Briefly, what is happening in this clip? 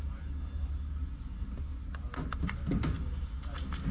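Quick light taps and clicks from a makeup sponge being dabbed on the face, picked up close by a clip-on microphone. They come in several short runs over a steady low hum.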